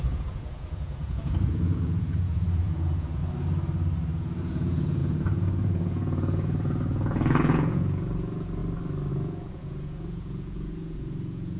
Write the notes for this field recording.
A motorbike driving through the village, on a sunday morning. Hoscheid, Motorrad, Ein Motorrad fährt durch das Dorf an einem Sonntagmorgen. Hoscheid, motocycles, Une moto roulant à travers le village un dimanche matin.